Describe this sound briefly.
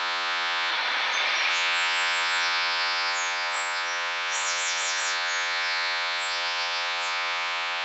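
Boeing 787-8's Rolls-Royce Trent 1000 jet engines running at taxi power as the airliner taxis.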